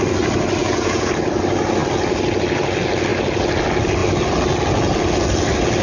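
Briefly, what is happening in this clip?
TCDD DE 24000 diesel-electric locomotive's engine running steadily as it hauls the train, a constant droning note heard from a coach window along the moving train.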